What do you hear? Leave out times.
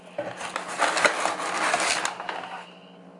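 A cardboard shipping box being opened by hand: sharp taps and knocks on the cardboard, packing tape pulled away, and crumpled kraft packing paper rustling as it is lifted out. The handling comes in scattered knocks.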